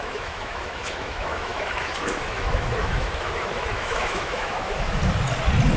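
Shallow river running over a pebbly riffle: a steady rushing and rippling of water, with a low rumble that builds near the end.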